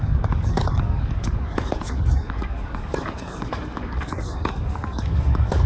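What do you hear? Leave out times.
Tennis ball bounced repeatedly on a hard court by the server before a serve, as short sharp thuds at irregular intervals over a steady low rumble.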